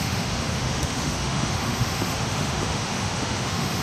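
Steady outdoor background noise: a low rumble with an even hiss over it.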